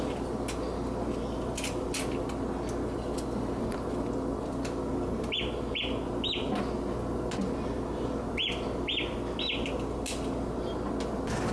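Duckling peeping from inside its pipped egg: three short high peeps about halfway through, then three more a few seconds later. Faint scattered clicks come between them.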